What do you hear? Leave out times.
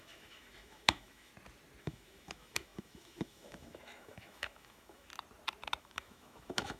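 Handling noise from hands fumbling with mobile phones: irregular clicks, taps and scratching, with a few louder knocks scattered through.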